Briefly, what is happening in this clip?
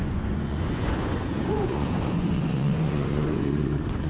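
Dirt bike engine running hard at speed on a dirt track, its note coming and going over a heavy rush of wind.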